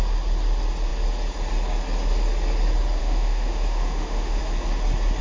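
Steady low rumble of railway platform background noise, with no distinct event standing out.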